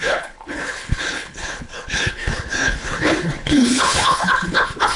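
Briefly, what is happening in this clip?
Young men laughing in short bursts held back through closed lips, with breathing in between.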